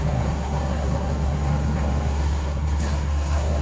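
A steady low engine hum, with a faint click about three seconds in.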